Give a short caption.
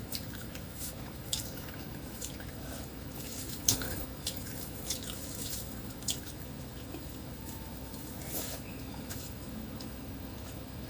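Wet mouth clicks and smacking of a person chewing rice and curry eaten by hand.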